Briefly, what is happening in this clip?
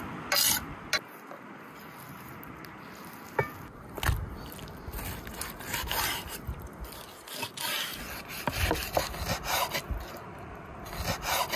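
Kitchen knife scraping and tapping on a wooden cutting board as raw meat is scraped off and liver is sliced: scattered sharp knocks and short scraping strokes.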